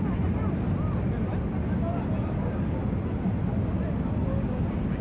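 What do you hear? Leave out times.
Busy city street ambience: steady crowd chatter and traffic noise.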